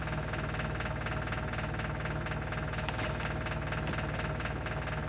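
Machinery running steadily with a fast, even rattling pulse over a low hum and a faint steady tone, with a couple of faint clicks.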